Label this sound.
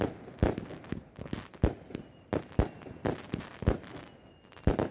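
firework cake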